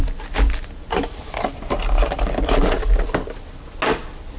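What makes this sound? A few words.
card packs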